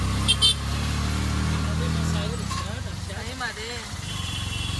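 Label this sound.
auto-rickshaw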